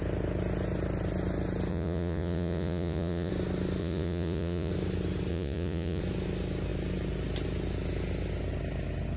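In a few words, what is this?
lawn mower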